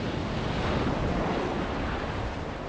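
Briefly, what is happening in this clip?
Breaking ocean surf washing and hissing around a kayak, with wind buffeting the microphone as a low rumble.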